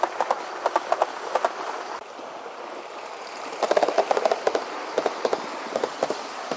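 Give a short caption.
Large-scale model trains rolling past on the track.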